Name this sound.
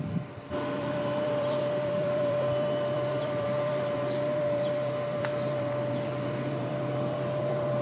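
machine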